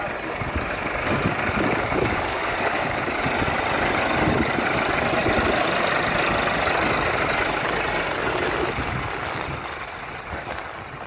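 Massey Ferguson 385 tractor's diesel engine running with a rapid, even beat, fading over the last few seconds as the tractor moves away.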